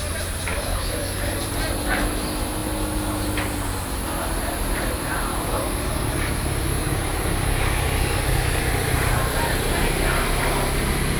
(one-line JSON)
{"title": "wugu, New Taipei City - Soldiers running cries", "date": "2012-07-03 17:42:00", "latitude": "25.08", "longitude": "121.43", "timezone": "Asia/Taipei"}